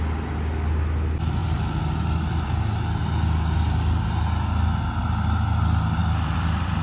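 Tractor engine running steadily, a low even hum.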